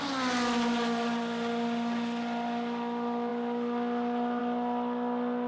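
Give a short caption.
Historic Can-Am sports-racing cars running flat out.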